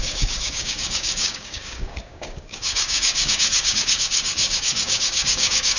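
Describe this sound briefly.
Hand sanding of cured primer over body filler on a steel trunk lid with 80-grit sandpaper held flat under the palm. It is a rapid, even back-and-forth scratching hiss.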